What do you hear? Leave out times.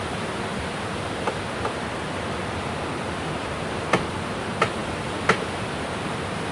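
Steady rush of a river running over rocks.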